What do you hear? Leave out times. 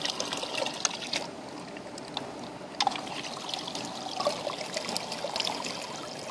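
Water from the discharge hose of a submerged Attwood Sahara 500 GPH bilge pump pouring and splashing into a swimming pool. The pump is running and pushing out its full flow.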